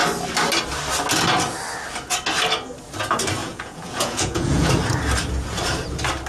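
Irregular clicks, knocks and rattles of a PC power supply's cable bundle and plastic connectors being handled inside a steel computer case.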